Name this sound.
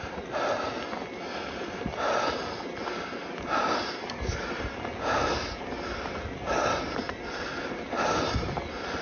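breathing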